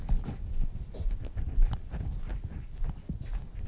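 Footsteps of hard-heeled boots on stone paving: irregular sharp clicks over a low rumble on the microphone.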